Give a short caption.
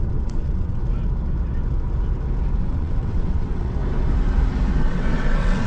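Car driving at road speed: a steady low rumble of engine and tyres on the road.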